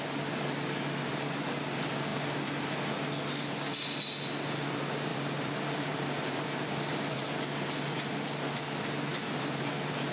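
Steady hum of glassblowing hot-shop blowers and burners, with a run of light metallic taps from tools on the pipe and glass in the second half.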